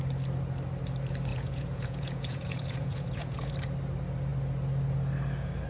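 Water poured from a bottle into a plastic measuring cup, a thin trickling stream that stops about three and a half seconds in. A low steady hum runs underneath.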